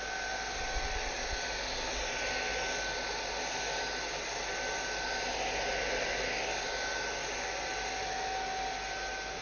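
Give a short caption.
Hand-held hair dryer blowing steadily with a motor whine, its loudness rising and falling as it is moved over a freshly printed sheet of tracing paper to dry the ink. Two short knocks.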